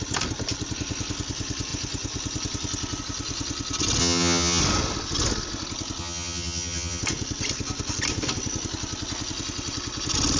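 Small four-stroke engine of a children's quad bike idling steadily, with a few sharp clicks and two brief louder surges, one about four seconds in and one near the end.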